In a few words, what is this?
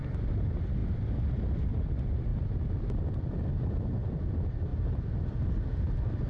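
rumble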